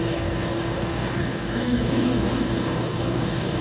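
Vacuum ice cream vending machine running while its gantry lowers the suction hose into the freezer: a steady mechanical hum with one constant tone over a noisy hiss.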